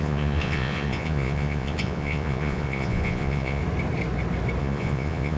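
Steady low background rumble, with faint small clicks and rustles of lens tissue and a cotton swab being worked inside a camera's rangefinder housing.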